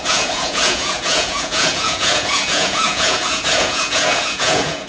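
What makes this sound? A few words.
hand saw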